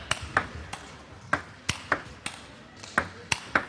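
Table tennis rally: a run of sharp clicks as the ball bounces on the table and is struck back and forth with rubber-faced bats, about ten clicks spaced a fraction of a second apart.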